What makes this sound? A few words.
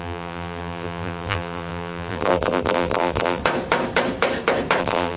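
hammer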